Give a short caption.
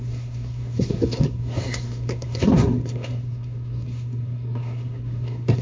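Cardboard shipping carton being unpacked by hand.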